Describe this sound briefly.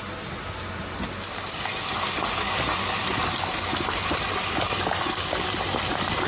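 Thick, dark fruit mixture simmering in a pot, with bubbles popping and plopping at its surface.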